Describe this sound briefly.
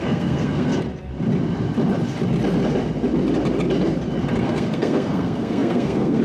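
Local electric train running on its rails, heard from the front of the car: a steady rumble and clatter of wheels on track as it runs in past station platforms.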